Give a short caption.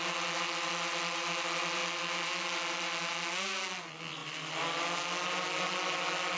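Quadcopter drone's rotors humming steadily.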